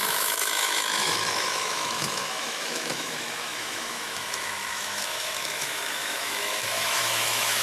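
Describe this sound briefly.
Model railcars running on the layout's track.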